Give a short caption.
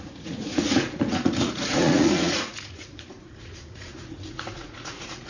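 Handling noise from cardboard and shrink-wrapped boxes.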